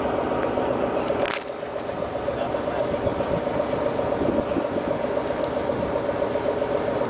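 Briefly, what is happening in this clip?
A steady engine drone.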